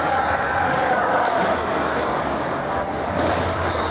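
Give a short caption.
Box lacrosse play on an arena floor: repeated short high-pitched shoe squeaks, a ball bouncing, and players' voices calling out over a steady low hum.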